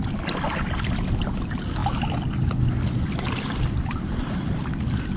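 Steady rush of a fast-flowing river current, with a few faint ticks over it.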